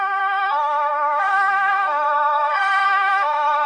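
Dutch fire brigade two-tone siren on a Volkswagen LT fire van, switching on suddenly just after the start and then alternating between a high and a low tone about every two-thirds of a second, each tone wavering slightly. It is being sounded for a loudness test.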